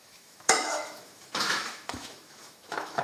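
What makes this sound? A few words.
plastic container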